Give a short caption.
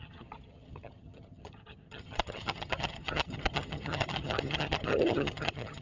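Camera worn by a running dog.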